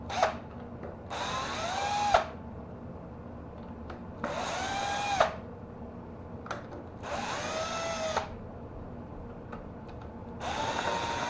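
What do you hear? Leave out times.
Ridgid cordless drill driving screws into an electric scooter's rear deck and fender mount: a short blip.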